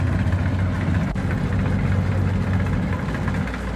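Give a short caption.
Kubota DC70 rice combine harvester's diesel engine running steadily as the machine cuts standing rice.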